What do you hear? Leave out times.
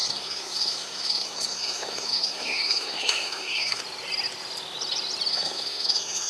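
Insects trilling steadily, a fast pulsing high-pitched chirr that keeps going throughout.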